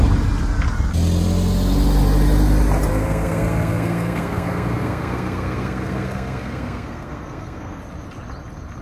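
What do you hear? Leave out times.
A motor vehicle passing by.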